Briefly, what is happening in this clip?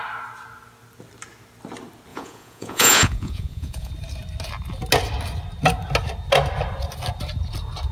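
Hand tools on a long extension bar working on the starter under a lifted truck: irregular metallic clicks and knocks.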